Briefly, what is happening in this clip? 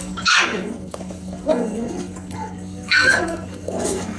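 Young mini goldendoodle and labradoodle puppies barking in short, sharp yaps.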